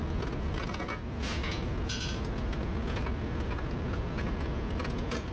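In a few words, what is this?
clicks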